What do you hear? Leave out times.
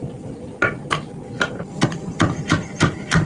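Knife chopping small red chillies on a wooden cutting board.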